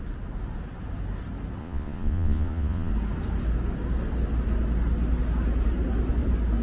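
City street ambience of road traffic: a steady deep rumble that grows louder about two seconds in.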